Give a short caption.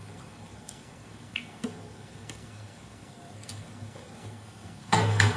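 Hands working on a wall fan's motor stator and its thread-bound lead wires: scattered light clicks and rustles in a few short clusters.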